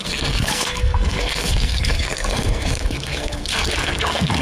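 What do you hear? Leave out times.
Water pouring and trickling from a tub as a catch of small live perch is tipped back into the lake.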